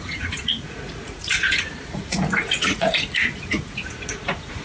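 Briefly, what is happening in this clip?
Water splashing and dripping in a plastic baby bath as a newborn is washed by hand: small irregular splashes and trickles with quiet gaps between them.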